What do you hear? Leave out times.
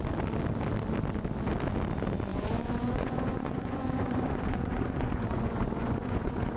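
DJI Phantom 2 quadcopter's electric motors and propellers humming steadily, with heavy wind and prop-wash rush on the onboard camera's microphone.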